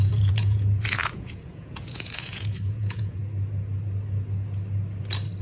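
Crisp fried green-banana chips crackling and rustling as a hand scoops them up off a plate and shifts them in the palm, in short clusters of sharp, dry clicks. A steady low hum runs underneath and drops out for about a second and a half near one and a half seconds in.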